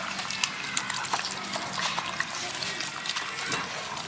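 Dogs eating cooked rice from a metal tray: irregular small clicks and smacks of chewing and licking.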